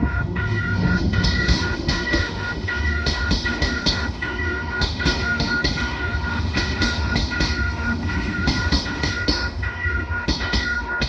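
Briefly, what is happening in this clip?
Mixed freight cars rolling past at a level crossing: a steady rumble of wheels with clickety-clack over the rail joints. A crossing bell rings steadily over it.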